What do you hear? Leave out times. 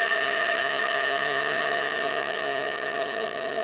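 Three-phase induction motor fed by a Danfoss VLT soft starter, running with a loud, steady electrical whine made of several fixed tones.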